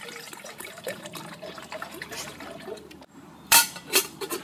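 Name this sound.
water pouring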